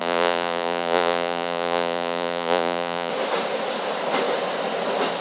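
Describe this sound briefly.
In-cabin running sound of a JNR KiHa 40 series diesel railcar under way: a steady rumble of engine and wheels.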